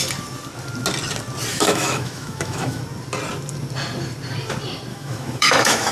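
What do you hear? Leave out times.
Metal spoon clinking and scraping against a metal cooking pot as fish are stirred in boiling water: scattered single knocks.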